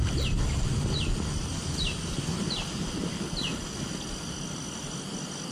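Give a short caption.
Rural wildlife chorus.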